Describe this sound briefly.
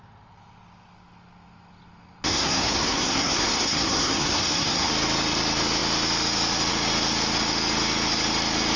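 Wood-Mizer LT15 bandsaw mill sawing a pine log.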